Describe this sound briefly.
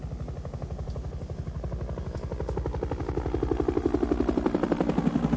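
Helicopter rotor beating rapidly and steadily.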